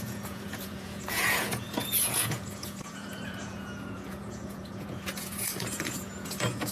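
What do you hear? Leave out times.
Scattered light taps and scrapes of a steel ruler, tape measure and pencil on a wooden board during marking out.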